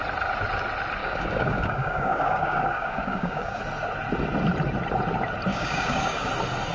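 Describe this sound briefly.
Muffled underwater noise picked up by a diver's camera.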